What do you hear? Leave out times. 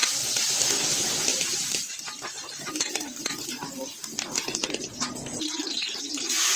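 Garlic and onion sizzling in hot oil in a stainless steel wok, with a spatula scraping and clicking against the pan as it stirs.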